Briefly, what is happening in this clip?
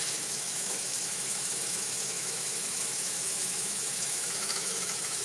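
Kitchen tap running steadily into a full sink, its stream splashing into the water with a constant hiss.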